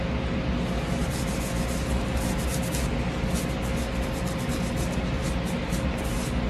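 A cloth wiping the steel slide of a Smith & Wesson M&P Shield Plus pistol: a run of quick, faint rubbing strokes, most of them from about one and a half seconds in, over a steady low hum.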